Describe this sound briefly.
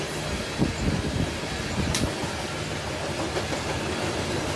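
Coal train hopper cars rolling past close by: a steady rumble of steel wheels on rail with a rapid clickety-clack of wheelsets over the track.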